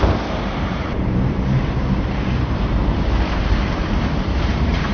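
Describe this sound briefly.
Road traffic.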